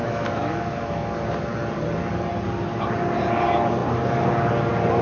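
Mosquito ultralight helicopter's engine and rotor running with a steady drone, growing a little louder about three seconds in.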